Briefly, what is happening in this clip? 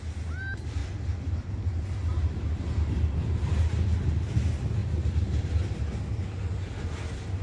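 CSX coal train's hopper cars rolling past at close range.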